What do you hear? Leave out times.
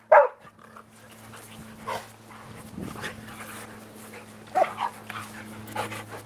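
Dogs barking during rough play.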